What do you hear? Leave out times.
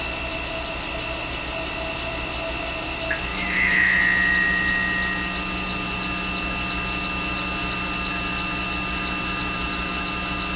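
CNC vertical milling machine running, its spindle turning a 0.375-inch end mill at a slowed feed on a light scratch pass over a brass plaque: a steady hum and whine of several held tones.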